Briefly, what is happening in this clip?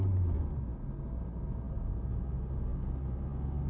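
Car engine and road noise heard from inside the cabin while driving.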